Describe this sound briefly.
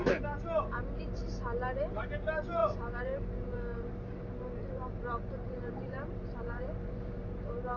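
A woman talking over a steady low machine hum.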